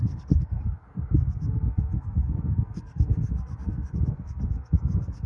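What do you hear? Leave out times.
Pink wax crayon rubbed rapidly back and forth on paper, shading in an area with a continuous scratchy scribbling of quick strokes.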